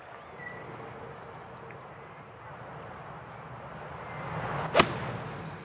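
A golf swing rushing through the air, then the sharp crack of the club striking the ball from the fairway, about five seconds in, over a steady outdoor background.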